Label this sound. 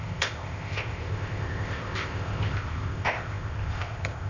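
backlight tubes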